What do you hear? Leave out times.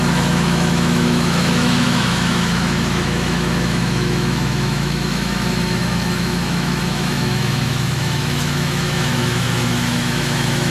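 Scag 36-inch stand-on mower with a mulching kit running steadily while it mows, its engine and blades holding an even note.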